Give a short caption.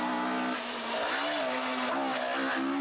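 Rally car engine running hard at high revs, its pitch mostly steady with a few brief dips, over a constant rushing noise.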